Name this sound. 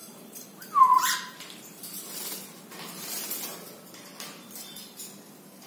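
parrot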